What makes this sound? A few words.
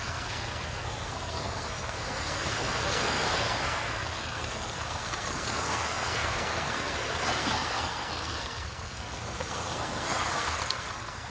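ocean waves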